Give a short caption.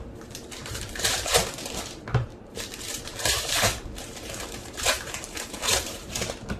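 Crinkling and tearing of the shiny wrappers of 2018-19 Panini Contenders basketball card packs as they are handled and torn open by hand.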